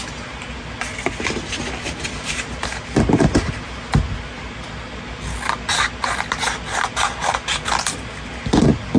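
Scissors snipping through cardstock in short, irregular cuts, with a quick run of snips in the second half and a couple of louder knocks near the end.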